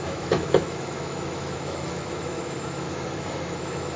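Glass lid set down on a nonstick frying pan, two short clinks about half a second in, then a steady low hum.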